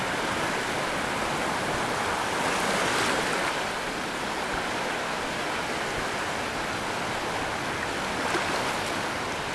Waves breaking / Olas rompiendo